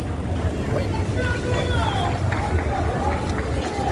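Busy city street noise: a steady low traffic rumble with indistinct voices of passers-by.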